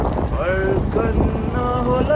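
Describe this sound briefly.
Wind buffeting the microphone and road rumble from a vehicle moving with its window open.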